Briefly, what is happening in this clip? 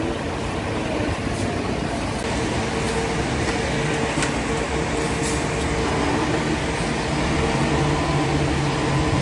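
Steady drone of an idling vehicle engine with traffic noise, a constant hum running under it.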